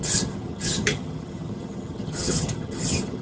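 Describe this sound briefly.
About six short hissing squirts from a spray bottle of 91% isopropyl alcohol being sprayed into cups of fluid acrylic paint.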